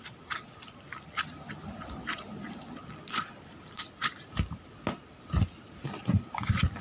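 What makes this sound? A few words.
slime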